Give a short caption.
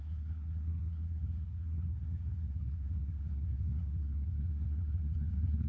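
TE33AC diesel-electric locomotive's GE GEVO-12 V12 diesel engine working as it approaches: a low, rhythmic throb that grows steadily louder.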